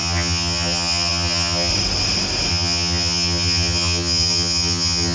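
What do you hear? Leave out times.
Outdoor insect chorus: a steady high-pitched chirring drone with a faint regular pulsing.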